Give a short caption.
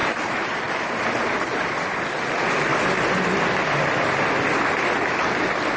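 Audience applauding: steady, dense clapping from a large crowd that keeps up without a break.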